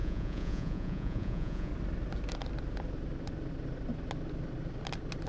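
Car engine and road noise heard from inside the cabin while driving, a steady low rumble. A few sharp clicks come in the second half.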